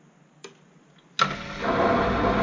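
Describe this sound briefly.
Proxxon PD 250/e mini lathe taking a single-point threading pass on a steel bar.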